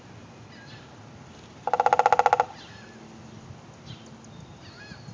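A woodpecker's quick rattling burst, about a dozen rapid even pulses in under a second, loud against a quiet background. Faint short bird chirps come and go around it.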